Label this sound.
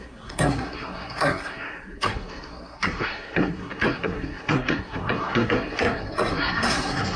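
hand tools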